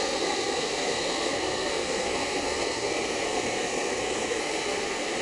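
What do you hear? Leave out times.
Handheld gas torch flame hissing steadily as it heats copper pipe joints for soldering.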